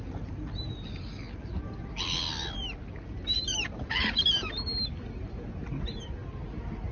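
Black-headed gulls calling: short, harsh, arching cries come one after another, the loudest about two to two and a half seconds in, over a steady low background rumble.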